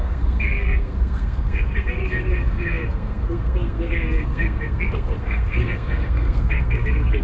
Madrid, Calle Claudio Moyano - at second hand book stall
standing in front of a stall which was stacked with books and albums. somewhere between the books was a hidden radio or a small tv.
Madrid, Spain